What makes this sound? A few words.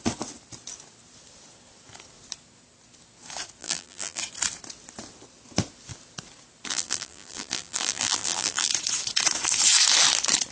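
booster pack wrapper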